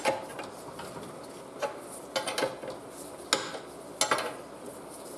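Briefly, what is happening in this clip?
Metal clinks and scrapes from a wrench turning a lawnmower crankshaft held in a crankshaft straightener. They come as scattered, irregular knocks.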